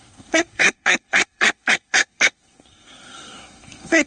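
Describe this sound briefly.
Hunter's mallard duck call.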